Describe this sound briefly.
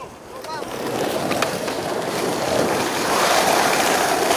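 Several skateboards rolling downhill on asphalt.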